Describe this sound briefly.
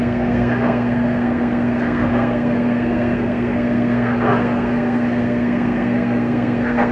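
Microwave oven running with a steady hum.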